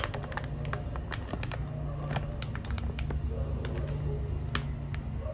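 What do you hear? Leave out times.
Crinkly plastic snack bag crackling as it is handled and turned over in the hands.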